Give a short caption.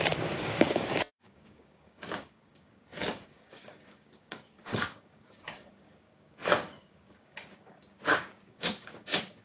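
Slime squeezed and pressed by hand.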